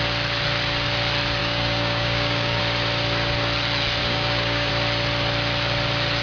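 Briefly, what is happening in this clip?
Gas-engine pressure washer running steadily, with the hiss of its high-pressure water jet spraying against house siding.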